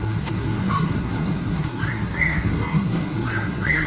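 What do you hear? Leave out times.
Two-week-old boxer puppies whimpering and squeaking, many short high cries scattered through, over a steady low hum.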